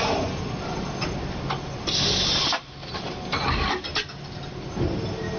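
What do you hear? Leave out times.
Injection moulding machine running a bottle-cap production cycle with steady mechanical noise and scattered clicks and knocks.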